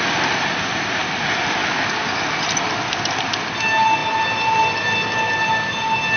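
A freight train's wagons rumbling as they run away into the distance, fading. About three and a half seconds in, a train horn starts sounding, one steady pitch in a run of short and longer blasts.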